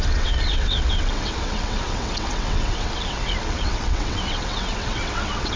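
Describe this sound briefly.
Natural outdoor ambience of many small birds chirping and calling in quick high notes.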